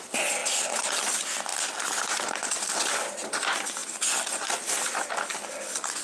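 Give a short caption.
Paper rustling as the pages of a spiral-bound notebook are leafed through and handled, with many irregular crinkles and sharp page flicks.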